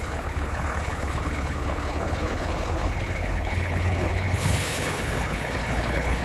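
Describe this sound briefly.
Diesel engine of a truck-mounted concrete pump running steadily under load.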